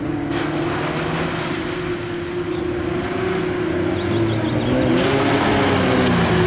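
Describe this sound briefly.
Off-road 4x4 engines revving under load as the vehicles push through deep mud, the pitch repeatedly rising and falling with the throttle.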